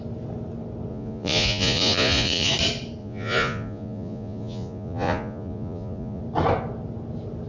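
Plastic food processor bowl knocked quickly against a plastic container, about ten sharp knocks in a second and a half, to shake out a thick marinade. A few soft wet swishes follow.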